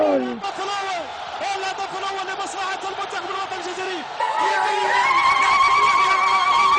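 Excited voices shouting in celebration of a goal, ending in one long, wavering high cry held for about three seconds.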